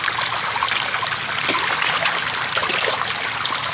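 Pond water trickling and dripping, with a few sharp little splashes and clicks, as a wader-clad trapper works his hands among sticks in the water.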